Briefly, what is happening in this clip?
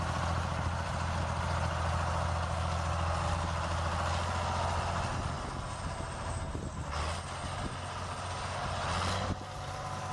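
Large John Deere tractor's diesel engine running steadily as the tractor drives and turns.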